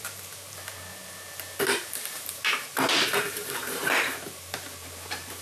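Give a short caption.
A few light clacks of a clear plastic display case being handled and set down.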